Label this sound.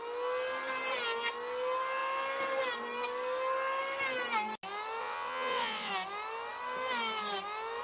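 hand saw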